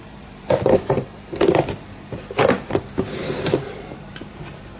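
Handling noise: a handful of light knocks and clicks, with a brief hiss a little after three seconds.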